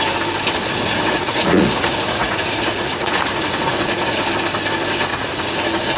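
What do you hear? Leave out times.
Aquarium filter pumps and air bubbles running.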